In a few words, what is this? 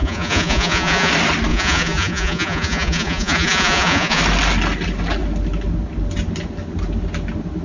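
plastic bag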